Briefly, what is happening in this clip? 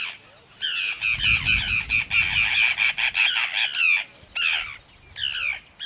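Forster's terns calling.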